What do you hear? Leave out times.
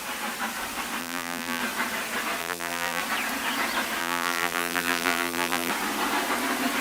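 Distant National Railways of Zimbabwe Garratt steam locomotive working toward the listener, its exhaust a faint, steady chuffing haze that slowly grows louder.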